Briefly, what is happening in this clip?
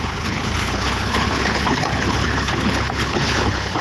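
Dump truck engine running under load as the hydraulic hoist raises the bed, with the sand-and-gravel load scraping and rattling out of the tipped body.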